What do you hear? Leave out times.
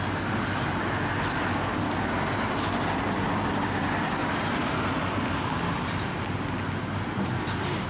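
Street traffic and construction-site machinery over a steady low hum.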